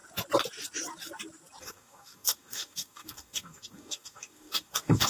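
Mouth noises of people eating mango slices: scattered wet smacks, sucking and chewing clicks. A sharper smack comes about half a second in and a dull knock near the end.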